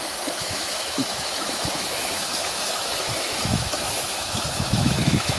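A shallow river running over rocks: a steady rushing of water. A few soft low thumps come near the end.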